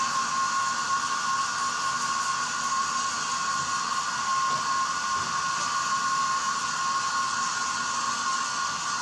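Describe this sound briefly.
Small handheld hair dryer running steadily: a constant rush of air with a steady whine.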